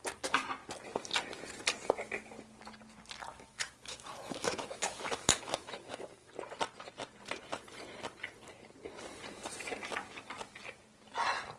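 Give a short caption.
Close-miked chewing and wet mouth sounds of someone eating soy sauce egg rice, with sharp clicks and the spoon scraping and tapping on the pan between mouthfuls.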